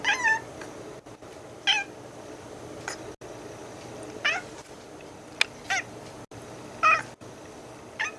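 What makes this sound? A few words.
cat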